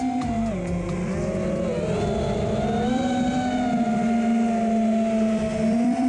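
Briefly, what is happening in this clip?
FPV quadcopter's T-Motor F40 Pro 2400KV brushless motors whining with the throttle. The pitch holds, sags and climbs again.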